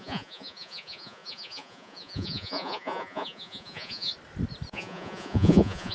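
Chicks peeping over and over in short, high cheeps, with a hen clucking low now and then. A few dull thumps, the loudest about five seconds in.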